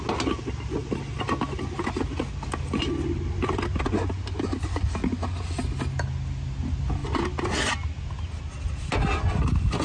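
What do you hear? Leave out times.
Titanium camp pots being unpacked from a mesh stuff sack and set down on a plastic camp table: fabric rustling and sliding, with many light clinks and knocks of metal against metal and against the tabletop.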